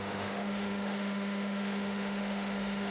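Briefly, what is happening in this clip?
Small motorcycle engine running at a steady speed on the move, with wind rushing over the microphone.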